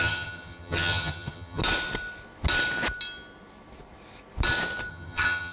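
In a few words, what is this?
hammer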